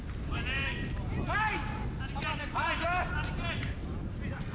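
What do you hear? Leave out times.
Wind noise on the microphone, with footballers' short shouted calls across the pitch.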